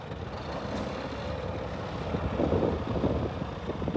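Scania P400 hooklift truck's diesel engine idling, a continuous low rumble, with louder irregular bursts of noise over it from about two-thirds of the way through.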